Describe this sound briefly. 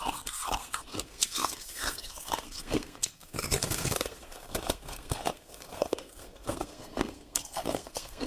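A person biting and chewing a thin sheet of frosted ice, close-miked: a dense, continuous run of brittle crunches and cracks as the ice snaps and is chewed, with a couple of louder bites.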